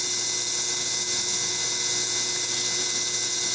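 YX2000A ultrasonic cleaning bath running, a steady high hiss with a low hum under it from the cavitating soapy water, mid-cycle as dirt lifts off the parts.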